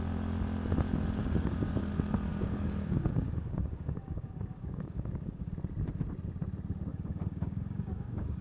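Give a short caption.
Motorcycle engine running steadily while riding, under constant wind rumble on the microphone.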